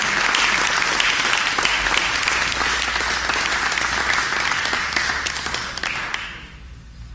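Audience applauding, the clapping fading away about six seconds in.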